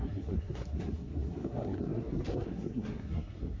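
Wind buffeting a phone's microphone outdoors: a loud, irregular low rumble that rises and falls with the gusts.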